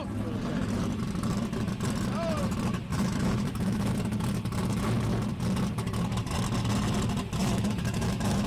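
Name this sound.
race car engine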